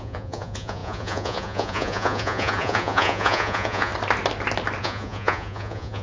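A group of people applauding, starting about half a second in, building to a peak midway and dying away near the end.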